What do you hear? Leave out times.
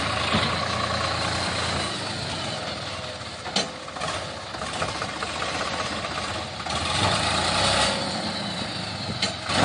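Sonalika tractor's diesel engine running as it pulls forward while its tipping trailer, bed raised, unloads soil.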